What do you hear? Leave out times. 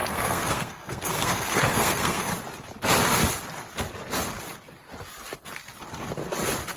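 Plastic poly tarp rustling and crinkling in irregular swells as it is pulled, flapped and folded by hand.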